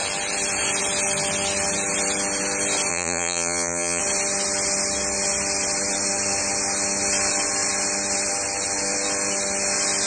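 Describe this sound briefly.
50 W pulsed fiber laser cleaning head ablating paint and grease off a painted engine valve cover: a steady, high hissing crackle, with a steady hum of several tones beneath.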